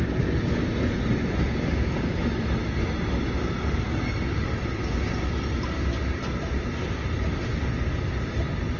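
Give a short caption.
Wagons of a long intermodal freight train, loaded with containers and semi-trailers, rolling past close by: a steady rumble of wheels on rail with no break.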